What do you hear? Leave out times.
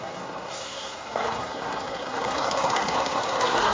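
Leyland National single-deck bus driving past and pulling away.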